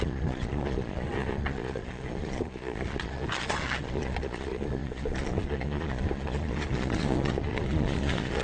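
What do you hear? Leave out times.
Santa Cruz V10 downhill mountain bike descending a rough dirt trail covered in dry leaves, heard from a bike-mounted camera: a continuous low rumble of tyres and wind buffeting the microphone, broken by frequent short rattles and knocks as the bike hits rough ground.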